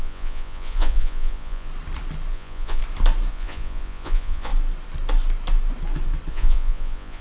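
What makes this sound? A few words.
computer mouse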